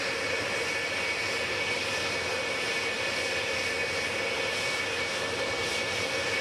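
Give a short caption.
Jet engines of a JASDF F-4 Phantom II running steadily at idle on the ground: a loud, even jet rush with steady whining tones.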